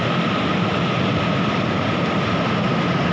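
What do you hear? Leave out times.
Water rushing over rocks.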